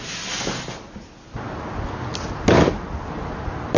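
A short scraping hiss of cardboard on a wooden tabletop, then a heavy thud about two and a half seconds in and a quick double knock near the end.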